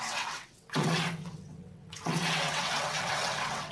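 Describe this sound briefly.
Small quadcopter-motor propellers on a toy RC boat spraying and churning bathtub water in short spurts.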